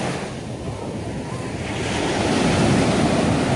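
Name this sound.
ocean waves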